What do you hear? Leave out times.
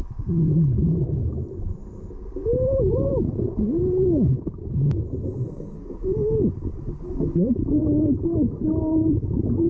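Underwater recording of a hookah diver breathing through a regulator.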